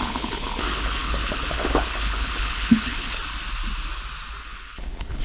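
Cola fizzing in a glass over ice, a steady close-up hiss of bubbles that cuts off abruptly near the end, with a couple of faint knocks in the middle.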